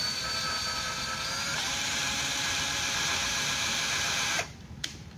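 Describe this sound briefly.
Power drill/driver driving a screw through a metal corner bracket into wood.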